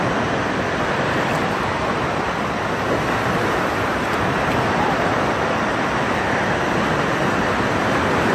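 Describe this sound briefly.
Steady rushing noise of shallow sea water and wind at the shoreline, even and unbroken.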